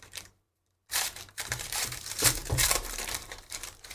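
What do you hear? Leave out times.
Foil wrapper of a 2023-24 Panini Donruss Basketball hobby pack being torn open and crinkled by hand. It comes in two stretches of crinkling.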